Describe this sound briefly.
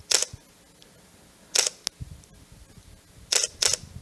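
Recorded camera shutter clicks played back one at a time.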